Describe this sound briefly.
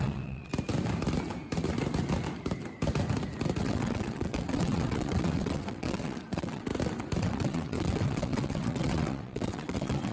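Mascletà: a loud, dense barrage of ground-level firecracker bangs.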